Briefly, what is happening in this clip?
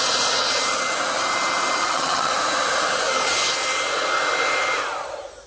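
Handheld hot air gun running.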